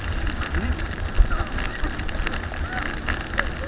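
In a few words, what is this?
toboggan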